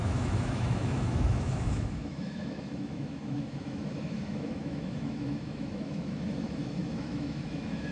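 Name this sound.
train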